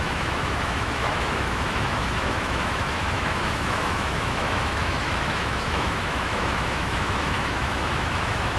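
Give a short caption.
Steady rain falling on a barn roof: an even, unbroken hiss with a low rumble underneath.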